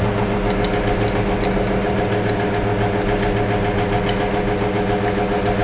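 Steady low hum of a running machine, with a few faint metallic clicks on top.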